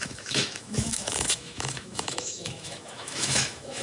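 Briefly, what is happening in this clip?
Hand rubbing across a spiral sketchbook's paper page to blend pencil shading, making an irregular papery rustle and scuffing with a few sharper scrapes.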